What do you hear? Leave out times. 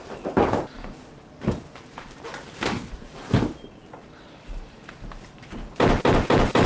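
Boxes and household items being set down and handled on the floor: scattered knocks and thuds.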